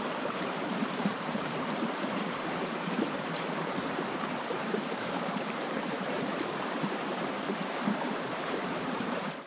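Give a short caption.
Shallow forest stream flowing over stones, a steady rush of water with small splashes and gurgles.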